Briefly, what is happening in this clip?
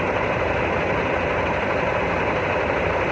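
Semi truck's diesel engine idling steadily.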